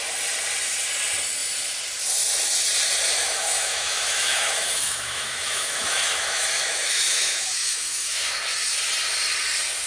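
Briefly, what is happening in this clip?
Gravity-feed airbrush spraying paint.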